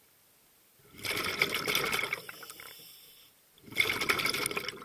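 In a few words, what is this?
scuba breathing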